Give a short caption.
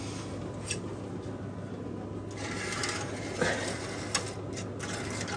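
Excess WD-40 being wiped off the metal needles of a knitting machine's needle bed with paper towel.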